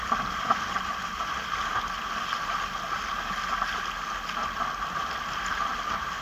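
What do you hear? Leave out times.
Water rushing and splashing along a sailing catamaran's hull as it moves under sail.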